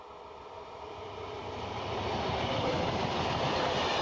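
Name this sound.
train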